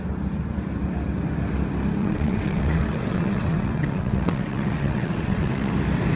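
A pack of go-kart engines running together in a line, a steady low drone that grows slowly louder toward the end.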